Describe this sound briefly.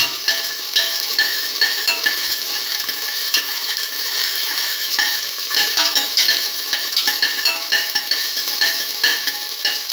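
Whole shallots sizzling in hot oil in a metal pan.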